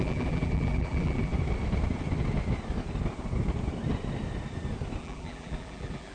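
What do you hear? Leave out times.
Triumph Tiger 800 three-cylinder motorcycle running along a lane, its low engine rumble mixed with wind noise on the rider's microphone.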